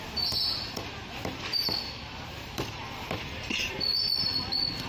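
A heavy cleaver chopping through fish onto a wooden log block: about eight sharp chops at an uneven pace, roughly one every half second.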